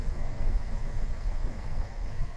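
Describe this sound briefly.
Steady drone of a Beechcraft G58 Baron's twin six-cylinder piston engines and propellers heard inside the cockpit, at reduced power on the approach. A faint steady high tone runs beneath it.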